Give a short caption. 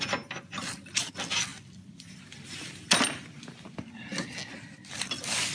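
Scattered clicks, knocks and rubbing as rubber V-belts are worked off a snow blower's pulleys by hand.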